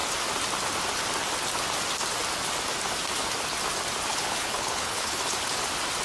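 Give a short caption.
Steady rain falling on tree leaves: an even hiss with scattered individual drops ticking through it.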